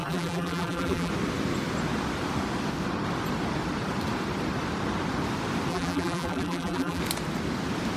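Steady low rushing noise, with a faint tick about seven seconds in.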